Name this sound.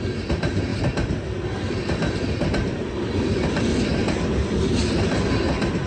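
freight train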